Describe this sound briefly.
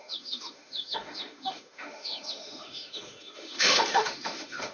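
Chickens clucking, with many short, high, falling peeps repeating throughout.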